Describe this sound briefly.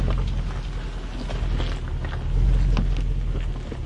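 Range Rover Sport's engine running at low speed as the SUV crawls over loose rock, with the tyres crunching and knocking on stones several times.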